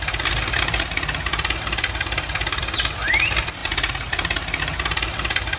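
Homemade mini tractor running with a steady, rapid engine-like chugging as it pushes loose sand with its front levelling blade.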